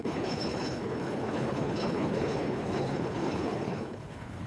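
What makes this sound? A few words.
elevated train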